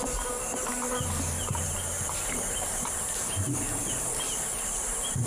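Forest insects: a steady high-pitched buzz with repeated short chirps, over a low steady hum that comes in about a second in.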